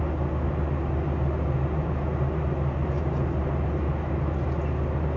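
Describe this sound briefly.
Airliner cabin noise in flight: the steady, low drone of the engines and the airflow past the fuselage, unchanging throughout.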